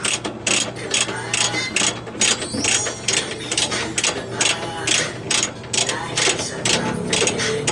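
Ratchet wrench clicking as the leaf-spring U-bolt nuts are tightened, in a run of sharp clicks about three a second that thins out after about six seconds.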